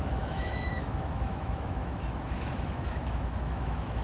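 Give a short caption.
Freight train of autorack cars rolling past at trackside: a steady low rumble of steel wheels on rail, with a faint steady whine through most of it and two brief higher squeaks.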